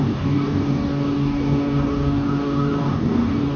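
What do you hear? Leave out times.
Stepper motors of a large MINGDA MD-666 FDM 3D printer whining steadily as the print head travels while printing.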